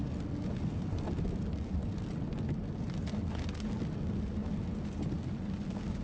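Rain hitting a car's windshield in scattered ticks over the steady low rumble of the car driving on a wet road, heard from inside the car.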